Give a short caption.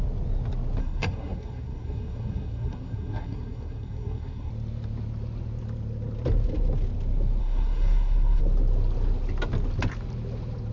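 A boat's outboard motor running slowly with a steady low rumble that steps louder and quieter several times. Five sharp clunks come with those changes.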